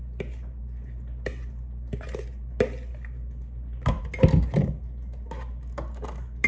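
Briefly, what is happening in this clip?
A utensil tapping and scraping against a glass jar and a mixing bowl as salted shredded cabbage is scooped in and packed down for fermenting: scattered sharp clicks and knocks, some in quick clusters, over a steady low hum.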